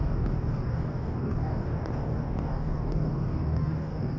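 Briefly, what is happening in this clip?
Steady night chorus of crickets with a low hum underneath, and a few faint taps.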